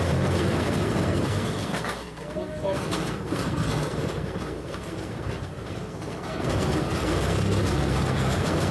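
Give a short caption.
Indistinct voices of people talking away from the microphone, muffled under a low rumble, with a few soft knocks.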